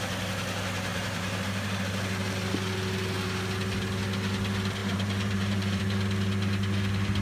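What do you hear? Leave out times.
Heavy machinery engine running steadily at a constant speed, a loud, unbroken drone.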